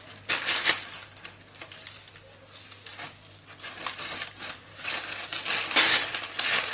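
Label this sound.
plastic wrap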